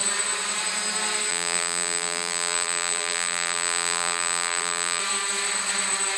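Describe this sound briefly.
DJI F550 hexacopter hovering, its six electric motors and 8x4.5 propellers giving a steady whine made of several tones at once.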